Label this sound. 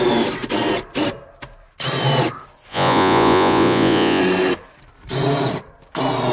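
cordless drill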